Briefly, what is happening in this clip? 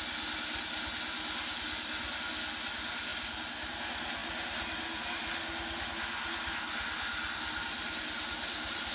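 Large vertical band saw running steadily and loudly while mahogany boards are ripped on it.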